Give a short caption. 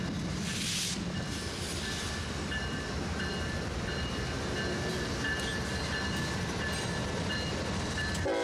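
Two BNSF diesel locomotives rolling past, their engines rumbling, leading a freight train.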